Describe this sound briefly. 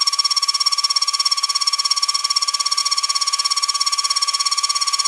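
Single-flute carbide endmill on a CNC mill, trochoidal-milling a slot in 5083 aluminium plate: a steady, high-pitched cutting whine that pulses rapidly and evenly.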